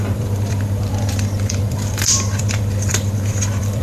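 Battery packaging being picked open by hand: scattered faint crinkles and ticks with one sharp snap about two seconds in, over a steady low hum.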